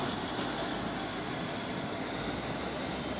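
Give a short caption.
Two coupled Trenitalia Minuetto diesel multiple units pulling away from a standstill, their diesel engines running under load and growing louder as the train gathers speed.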